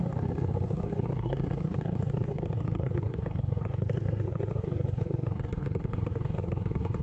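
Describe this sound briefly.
Mini bike engine running hard under way, its note rising and falling as the throttle is opened and eased several times.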